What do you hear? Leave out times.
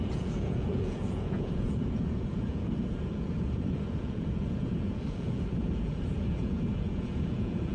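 Subway train running over a bridge, heard from inside the car.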